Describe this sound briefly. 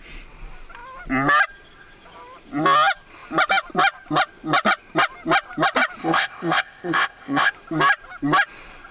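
Canada goose call blown by a hunter: one honk.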